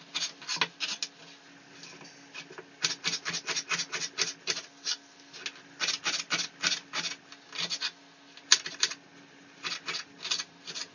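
Kitchen knife chopping an onion on a cutting board: runs of quick knife strokes, several a second, each a sharp tap on the board, broken by short pauses.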